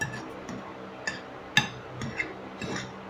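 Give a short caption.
Metal spoon clinking and scraping against a ceramic plate while eating.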